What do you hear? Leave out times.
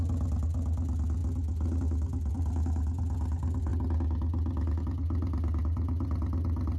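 Victory Freedom 106 V-twin motorcycle engine idling steadily with a tick, which the owner suspects comes from bad lifters.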